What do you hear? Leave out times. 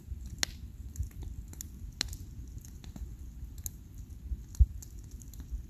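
Large wood bonfire crackling, with irregular sharp pops and snaps over a low, steady rumble.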